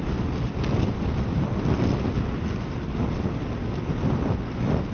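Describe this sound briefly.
Wind buffeting a motorcycle-mounted microphone while riding at road speed in strong, gusty wind: a loud, dense low rumble that swells and dips, with the motorcycle's running noise underneath.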